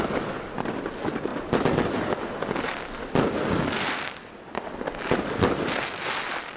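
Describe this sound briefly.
Aerial fireworks going off in quick succession, a dense run of bangs and crackling bursts.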